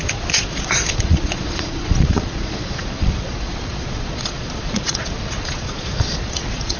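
Close-up eating sounds: wet, sticky clicks and smacks of bare hands pulling apart oily curried goat head meat, loudest in the first couple of seconds, then softer mouth smacks and chewing as he eats by hand.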